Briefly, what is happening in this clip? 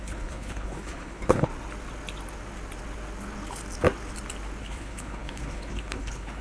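Mouth-close eating sounds of fuchka (panipuri) and chowmein: chewing, with a few scattered sharp crunches and clicks as the crisp puri shells are bitten, over a steady low hum.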